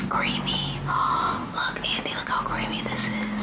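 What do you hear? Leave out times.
Whispering and quiet talk, with metal spoons clicking and scraping in a pint tub and soft chewing.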